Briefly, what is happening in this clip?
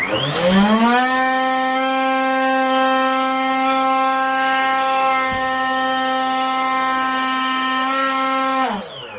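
Brushless-motor electric ducted fan on a model hovercraft, driven from a servo tester.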